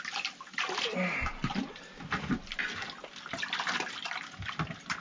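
Water splashing irregularly in an ice-fishing hole as a hooked rainbow trout is pulled up through it by hand.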